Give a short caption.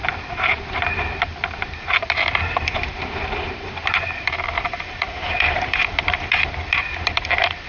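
Wind rumbling on the microphone, with scattered knocks, scrapes and rustling of dune grass around an ATV lying on its side after a crash. The engine is not heard running.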